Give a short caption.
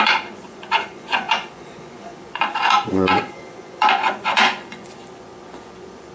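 Steel wrench clinking and tapping against aluminium AN fittings and oil-line nuts as they are snugged up, in a series of irregular sharp metallic clinks.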